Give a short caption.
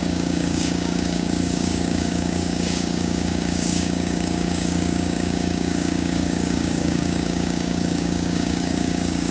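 Pressure washer running steadily: a constant motor drone with the hiss of its spray on wet concrete.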